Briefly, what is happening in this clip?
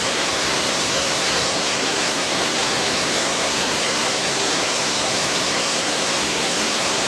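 Shiraito Falls: a steady, loud rush of falling water pouring into its pool, even and unbroken throughout.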